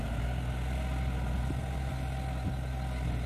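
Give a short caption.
Engine of a rice harvester converted into a soil tiller, running steadily under load as it drags its tiller through flooded paddy mud.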